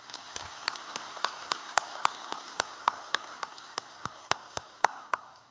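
Audience applauding, with one pair of hands clapping loudly and evenly about four times a second over the general clapping; the applause dies away near the end.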